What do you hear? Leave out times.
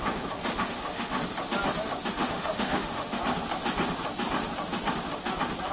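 Ruston Proctor portable steam engine running: a steady hiss of steam with a quick, even beat from the working engine.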